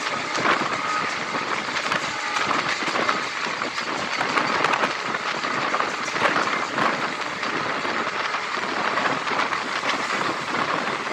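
Running noise of an Indian Railways passenger train heard from an open coach doorway: wheels rolling on the rails with a steady rush and frequent small clicks and clatter.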